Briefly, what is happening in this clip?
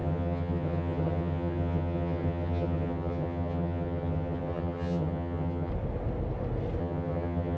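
Inside the cab of a MAN TGX 500 truck cruising on a motorway: a steady low drone from its six-cylinder diesel engine and the tyres on the road.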